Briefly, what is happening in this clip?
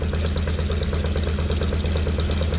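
Noorduyn Norseman's radial piston engine idling steadily.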